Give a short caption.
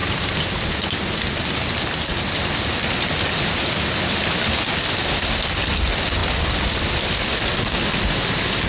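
Dry autumn leaves rustling and crackling: an even hiss with many small, scattered ticks.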